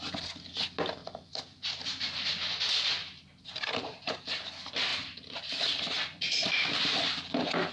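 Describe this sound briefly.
Cardboard box handled by hand, its inner box sliding against the sleeve: irregular scraping and rubbing with a few sharp taps.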